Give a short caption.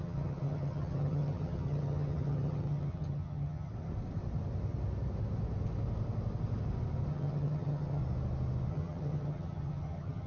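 Semi-truck engine and road noise heard inside the cab while cruising: a steady low drone that slowly swells and eases in loudness.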